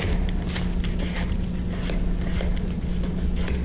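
Scattered light clicks and rustles of cardstock being handled and pressed down as a small paper pocket is glued in place, over a steady low hum.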